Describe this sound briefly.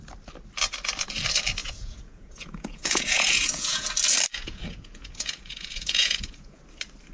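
Intermittent light clinks and rustling from small objects being handled.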